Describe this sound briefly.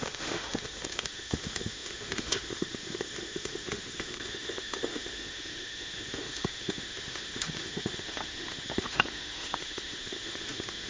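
Steady high-pitched chirring of an insect chorus.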